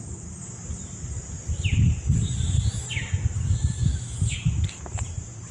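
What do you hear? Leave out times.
Birds chirping in short downward-sliding calls over a steady high insect buzz.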